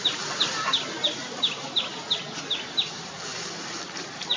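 A bird calling in a steady series of short high chirps, each dropping in pitch, about three a second; the chirps pause about three seconds in and start again near the end.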